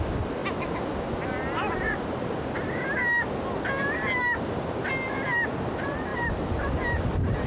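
Yellow-legged gulls calling: a run of about a dozen short, clipped calls, some bending in pitch, starting about half a second in, with low wind rumble on the microphone.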